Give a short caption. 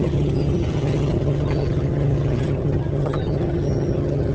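Sportfishing boat's engine running with a steady low drone.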